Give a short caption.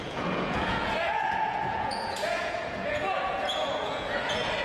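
Sound of a basketball game in a gym hall: players and spectators calling and talking over one another, with the ball bouncing and thudding on the wooden court.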